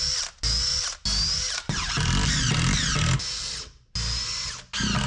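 Cordless drill driving screws into wood in several short bursts of motor whine. On the longest run, near the middle, the whine sinks in pitch as the drill bogs under load.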